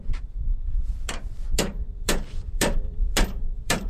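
Repeated metal clanks from steel tie-down chains being worked and tensioned on the low-loader deck: two knocks at the start, then a steady run of about two clanks a second from about a second in, over a low rumble.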